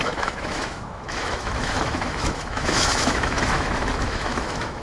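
Mountain bike rolling fast downhill over a dirt trail, with wind buffeting the microphone and tyre noise on the loose dirt; a louder hiss comes in about four and a half seconds in.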